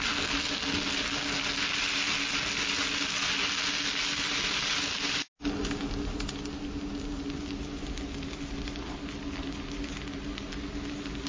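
Fried rice sizzling on a hot griddle pan over a portable gas burner as wooden spatulas stir it. After a sudden break about halfway through, the sizzle goes quieter, with scattered light crackles and ticks over a steady low hum.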